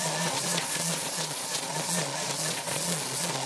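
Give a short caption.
String trimmer (weed eater) engine running steadily at cutting speed, its line slashing through tall, thick grass, with the engine note wavering slightly as it works.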